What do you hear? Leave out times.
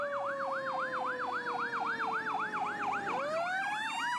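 Fire engine sirens on responding fire apparatus.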